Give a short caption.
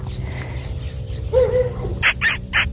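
A bunch of long fresh grass shaken close to the microphone.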